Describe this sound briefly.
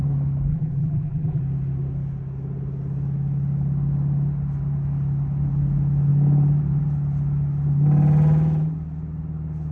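2004 Ford Mustang GT's 4.6-litre V8 heard from inside the cabin while driving: a steady low exhaust drone.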